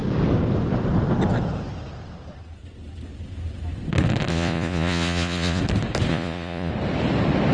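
Open-cast mine blasting. The rumble of one blast dies away, then about four seconds in a second blast goes off with a sudden bang. A run of sharp cracks follows for about two seconds, and then a long, steady rumble.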